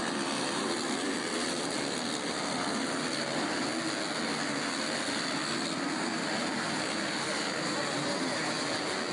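Motocross bikes' engines running together in a continuous, steady din at racing speed.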